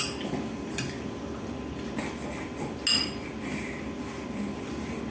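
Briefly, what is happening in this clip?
Metal spoon clinking against a ceramic cereal bowl while scooping cereal with granola: a few sharp, separate clinks.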